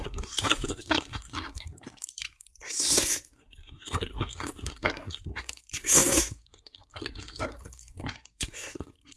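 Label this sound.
eating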